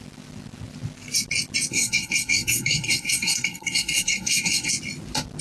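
A small brush scrubbing the power button connector on a laptop motherboard to clean off liquid-damage residue: quick, light scratchy strokes at about five a second that begin about a second in and stop about four and a half seconds in, followed by a single small click.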